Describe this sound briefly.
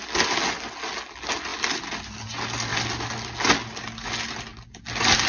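Plastic poly mailer and the clear plastic bag inside it crinkling and rustling in the hands as a package is opened and unpacked.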